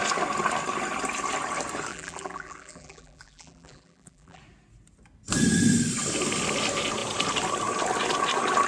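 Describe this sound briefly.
Urinal flushing several times.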